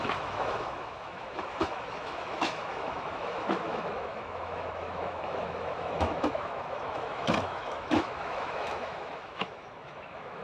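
Steady wash of sea waves breaking on a nearby beach, with scattered sharp clicks and knocks from camping gear being handled and set up by the tent. The loudest knock comes past the middle.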